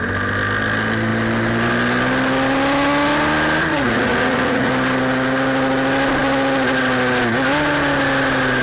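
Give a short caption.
Pit bike's small single-cylinder engine heard onboard at racing pace, its revs climbing and falling again and again through the corners, with a few abrupt breaks in pitch at gear changes.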